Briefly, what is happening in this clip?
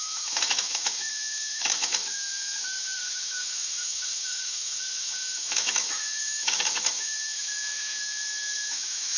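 Low-pressure compressed air hissing steadily out of leaks around the loose steam feed pipe of a 1950 Fleischmann toy steam engine.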